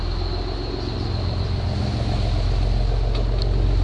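Charter fishing boat's engine running steadily under way, a low drone under a rush of wind and water, growing slightly louder toward the end.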